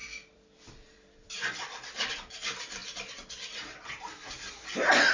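Rough, continuous scraping of a trowel and bricks against mortar, with a louder scrape near the end.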